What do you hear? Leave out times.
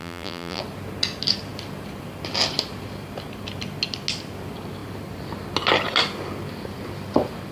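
Plastic Lego pieces clicking and rattling as they are handled and pressed together: a scatter of short sharp clicks and brief rustles.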